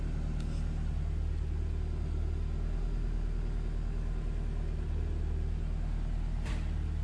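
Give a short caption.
Turbocharged Honda H22A engine of a third-generation Prelude running steadily at an even speed, with no revving, heard from inside the cabin.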